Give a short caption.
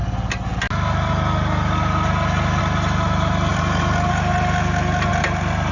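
Homemade well-drilling rig running steadily: electric hoist motors turn the auger through a chain and sprocket, a continuous machine drone.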